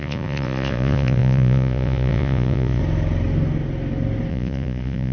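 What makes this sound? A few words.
vehicle engine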